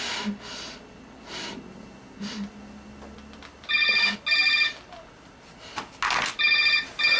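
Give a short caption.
Mobile phone ringing.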